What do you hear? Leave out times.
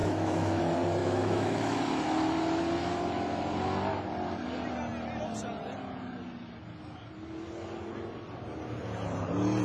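Winged sprint-type race car engines running hard around the circuit, their pitch rising and falling as they accelerate and lift off.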